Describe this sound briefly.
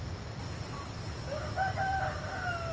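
Steady outdoor background hiss with a high, even whine above it, dropping out briefly several times at edit cuts.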